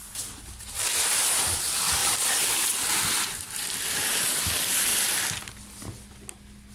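Large cardboard box holding a MAXZEN twin-tub washing machine being dragged across a wooden floor: a long scraping slide, a brief pause, then a second slide, with a few low knocks.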